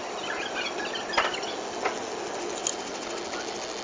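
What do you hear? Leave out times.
Fiber laser marking head buzzing as it frosts a pattern into a mirror.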